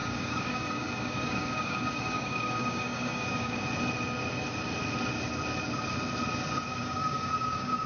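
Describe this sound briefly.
DoAll vertical bandsaw cutting a thick metal disc, the blade giving a steady high squeal while in the cut.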